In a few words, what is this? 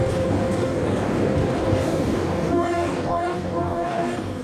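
train horn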